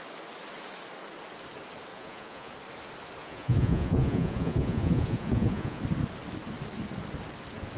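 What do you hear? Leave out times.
Thunderstorm: steady heavy rain hissing.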